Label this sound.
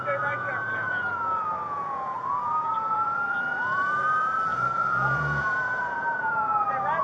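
siren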